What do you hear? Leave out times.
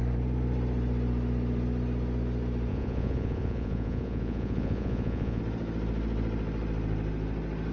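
Engine of an old 4x4 tour vehicle running as it drives off, heard from inside the vehicle.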